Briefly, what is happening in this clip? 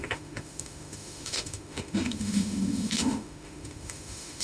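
Homemade balloon fidget toys, small filled latex balloons, squeezed and rolled in the hands, giving faint, irregular crackles and clicks.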